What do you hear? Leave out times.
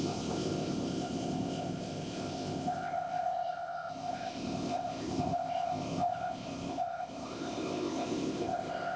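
An HTM GTL articulated tram passes close by with a steady running rumble of wheels on rails.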